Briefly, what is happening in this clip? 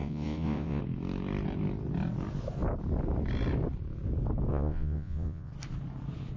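Dirt bike engine running hard with rising and falling revs while riding.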